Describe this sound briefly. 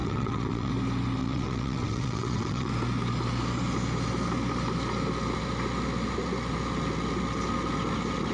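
Sany SY55C mini excavator's diesel engine running steadily as the machine travels on its crawler tracks, a constant low hum.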